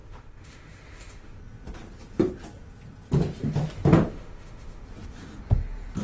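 Stack of trading cards being flipped through by hand, the cards sliding and tapping against one another in a few short, uneven rustles.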